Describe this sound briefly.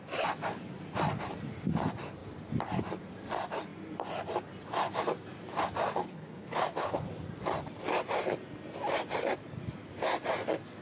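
Chef's knife slicing and dicing tomato on a wooden cutting board.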